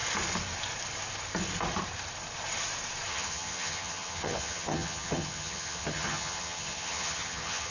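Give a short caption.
Raw minced meat and onions sizzling in hot oil in a nonstick wok, stirred with a wooden spatula that scrapes and knocks against the pan in scattered strokes. The mince is in its first frying stage, still pink, being cooked until it turns white and loses its raw smell.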